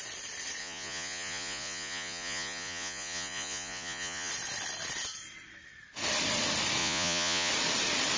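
Homemade cutting machine driven by an RS775 DC motor: its spinning metal disc cuts a thin wooden strip with a steady high whine and hiss. After a short drop about five seconds in, a louder even hiss follows as a green abrasive disc grinds rust off a sheet of metal.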